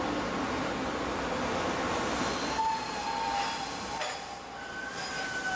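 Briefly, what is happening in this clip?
Running noise inside a Tobu 634-type Skytree Train railcar: wheel rumble and clatter with a whine that falls steadily in pitch as the train slows into a station.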